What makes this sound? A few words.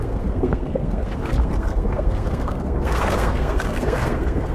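water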